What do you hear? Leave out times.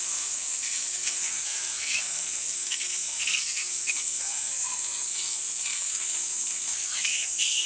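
Outdoor ambience: a steady high-pitched hiss with scattered short chirps and little rising squeaks over it.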